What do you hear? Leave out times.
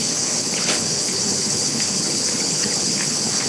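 A cat eating chunky wet canned cat food.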